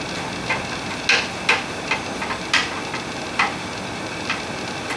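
About ten sharp, irregular clicks of a Phillips screwdriver working a metal set screw into the joint of a wooden crib frame, the loudest a little over a second in and near three seconds.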